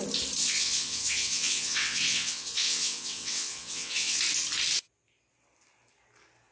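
Tap water running and splashing onto a baby monkey and the hands washing it, a steady rush that cuts off abruptly about four and a half seconds in, leaving near silence. A brief pitched vocal sound at the very start.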